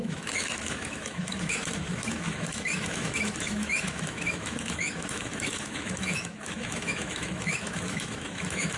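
Hand-cranked 3D-printed plastic flip-book mechanism running: its chain links and gears clatter and the paper cards flip past in a steady stream of quick clicks and patter.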